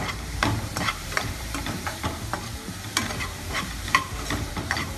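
Steel spoon stirring diced potato and cabbage frying in a kadai: repeated clicks and scrapes of the spoon against the pan over a light sizzle.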